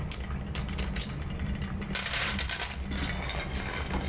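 A metal spoon and tongs clinking and scraping against a stainless steel saucepan and tray while opened clams are fished out, the shells clicking together, over a steady low rumble.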